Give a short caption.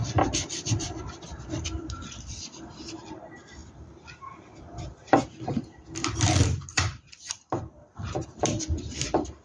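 Hands rubbing and pressing small fabric pieces onto the fabric in a plastic embroidery hoop: irregular rustling with scattered small taps and knocks.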